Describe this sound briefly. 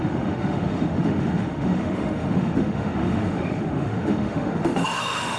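Freight cars rolling past with a steady rumble and clatter of steel wheels on the rails. High-pitched wheel squeals come and go several times.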